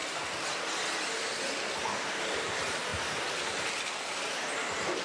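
Electric RC racing trucks with 13.5-turn brushless motors running laps on a dirt oval: a steady, even whirring hiss of motors and tyres.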